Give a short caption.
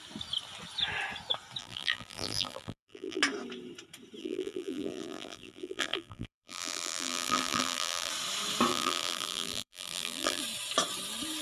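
Chopped onions and tomatoes sizzling in oil in a steel kadai, with a ladle scraping and clinking against the pan.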